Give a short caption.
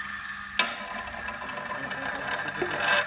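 Electric motor of a portable glass drilling machine running, its water-cooled diamond drill bit grinding through a glass sheet as the lever feeds it down.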